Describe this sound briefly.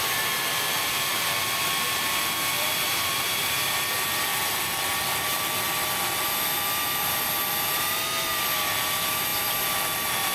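AL-KO EKS 2000/35 electric chainsaw cutting through a solid oak log: a steady motor whine with the rasp of the chain, its pitch wavering slightly under load.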